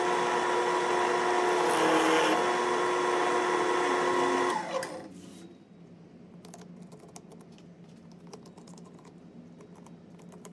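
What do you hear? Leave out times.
Drill press boring into a walnut log with a large Forstner-type bit: a steady motor whine with the rasp of the bit cutting wood.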